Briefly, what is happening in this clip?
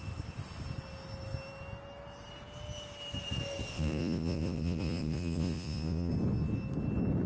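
Radio-controlled Yak-15 model jet with a 70 mm electric ducted fan flying overhead.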